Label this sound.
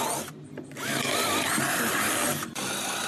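power drill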